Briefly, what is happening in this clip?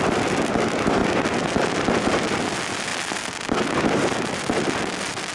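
A Screaming Spiders 100-shot 1.3G finale cake firing rapid volleys of shots, with the shells bursting and crackling overhead.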